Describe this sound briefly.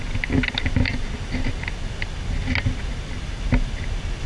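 Irregular clicks and light knocks of rattling trim or fittings inside a moving van's cabin, over a faint low road rumble.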